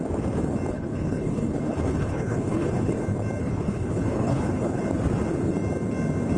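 Fast freight train of autorack cars rolling past close by: a steady, loud rumble of steel wheels on the rails, with faint steady high ringing tones above it.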